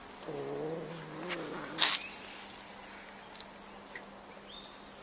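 A cat gives one low, wavering meow lasting under two seconds, about half a second in, followed by a sharp click.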